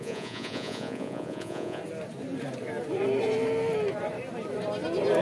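Goats bleating over a background of men's chatter, with one longer, held bleat a little past the middle and another near the end.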